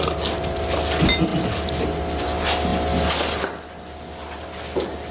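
Rustling and light handling knocks of Bible pages being turned to find a passage, over a steady hum. The rustling dies down about three and a half seconds in.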